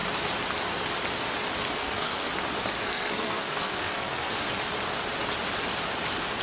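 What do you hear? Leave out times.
Steady rain falling on a surface, an even hiss with scattered small drop ticks. A single faint steady tone is held underneath.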